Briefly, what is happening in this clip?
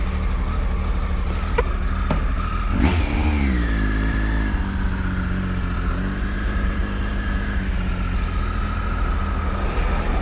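Motorcycle engine pulling away and accelerating through the gears.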